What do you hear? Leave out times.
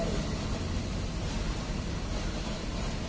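Touchless automatic car wash gantry spraying a fine mist of water wax over the car during its wax/coating stage: a steady hiss of spray.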